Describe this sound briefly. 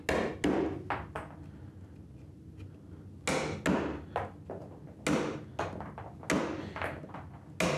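Mallet striking the handle of a bench chisel, chopping down into soft pine and splitting off the waste. About two dozen sharp knocks come in uneven clusters.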